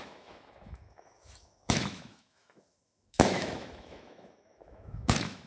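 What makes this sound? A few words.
fireworks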